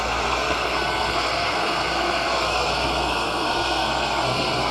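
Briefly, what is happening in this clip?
FM radio receiver giving steady hiss and static while tuned between stations, with no clear programme coming through.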